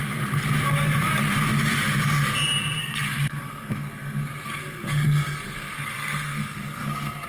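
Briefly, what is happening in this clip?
Ice hockey rink ambience: a steady low hum with a hiss of skates and play on the ice and faint distant voices.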